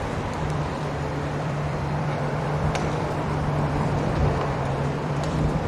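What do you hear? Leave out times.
High-reach demolition excavator's engine running steadily as its crusher jaws work at a concrete building, with scattered sharp cracks and clatter of breaking concrete and falling debris.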